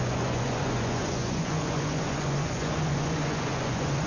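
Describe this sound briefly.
Loud wind rush on the onboard camera of a low-flying radio-controlled model plane, with the propeller's steady low hum underneath, its pitch shifting slightly up and down.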